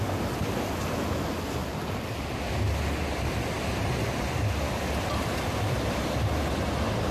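Sea surf washing onto the beach, a steady rushing noise, with wind rumbling on the microphone.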